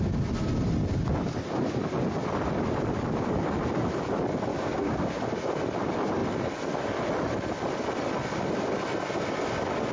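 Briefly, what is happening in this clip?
Speedboat engine running while the boat cruises, with wind buffeting the microphone and water rushing past.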